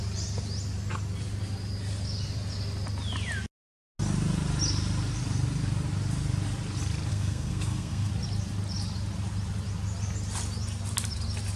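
Outdoor woodland ambience: birds chirping and whistling over a steady low rumble. The sound cuts out completely for a moment about three and a half seconds in, and a few sharp clicks come near the end.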